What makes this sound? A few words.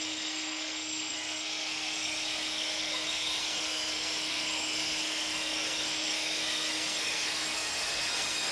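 router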